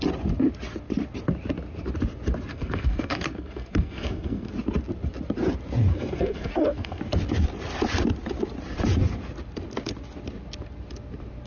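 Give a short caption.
Hands pulling and working at a cardboard shipping box with plastic wrapping inside: irregular rustles, scrapes and taps, with a couple of quieter stretches.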